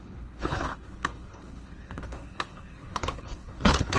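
Hard-plastic scale RC truck body and its clip-on body mounts being handled: scattered sharp plastic clicks, a brief rustle about half a second in, and a quicker run of clicks near the end.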